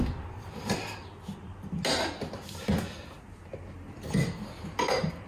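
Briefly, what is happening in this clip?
Metal tyre lever clinking and knocking against a spoked motorcycle rim as a knobby dirt-bike tyre is levered onto it: about ten irregular knocks.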